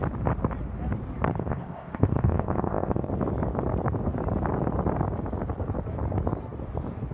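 Wind buffeting the camera microphone in a low, steady rumble, over the voices of passers-by and scattered short knocks.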